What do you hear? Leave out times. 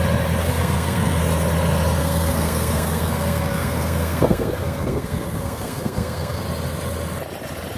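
Kubota DC-105X combine harvester's diesel engine running steadily under load while it cuts and threshes rice.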